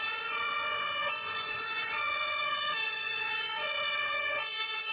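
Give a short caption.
Several German two-tone emergency sirens (Martinshorn) sounding at once from a passing convoy of rescue and fire vehicles, their alternating high and low tones overlapping out of step.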